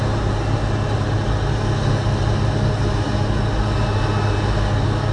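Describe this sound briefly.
John Deere 3650 tractor's diesel engine running steadily, heard from inside its open cab, as a deep drone. The engine noise of a New Holland CX820 combine harvester blends in and grows slightly louder as the combine nears.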